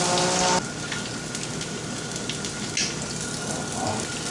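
Breaded chicken cutlet sizzling in hot oil in a frying pan as it is turned over with metal tongs, with one sharp click of the tongs against the pan about three seconds in. A steady pitched drone cuts off under a second in.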